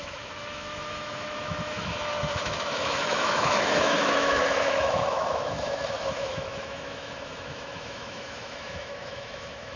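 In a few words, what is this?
RC boat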